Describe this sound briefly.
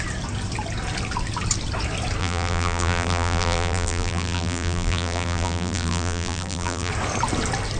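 Small wood campfire crackling faintly.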